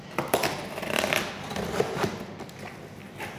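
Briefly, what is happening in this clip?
Cardboard box of an HP V194 monitor being handled and opened: scattered scrapes, rustles, taps and thuds as the packaging is worked and the box is turned over, over a steady low hum.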